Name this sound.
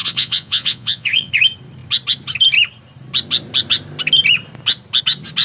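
bulbul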